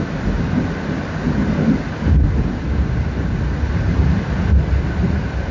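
Steady rain falling, with a low rumble underneath and two short, heavier low thumps about two and four and a half seconds in.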